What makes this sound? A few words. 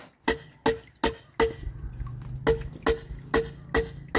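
hammer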